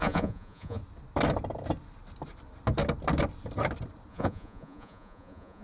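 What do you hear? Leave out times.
Short wooden blocks knocked and clattered against one another as they are stacked into place by hand: a run of sharp knocks.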